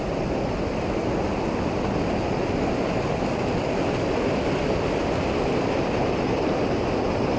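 Steady rush of splashing water from a nearby stream, sounding like rain, a little louder in the second half.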